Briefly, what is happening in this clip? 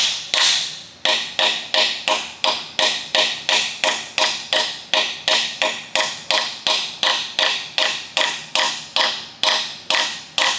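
Hammer striking an impact socket held on a brass core plug, driving the plug into an engine block's core-plug hole. Each blow is a sharp metallic tap with a brief ring. A few spaced blows come first.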